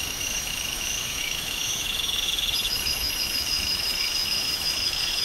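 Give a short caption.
Crickets singing.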